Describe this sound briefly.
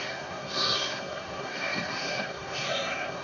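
A domestic cat meowing repeatedly.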